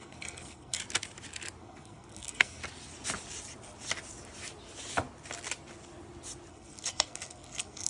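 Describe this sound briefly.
A sheet of sandpaper being folded, creased and handled.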